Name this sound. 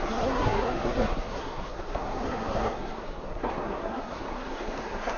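ocean waves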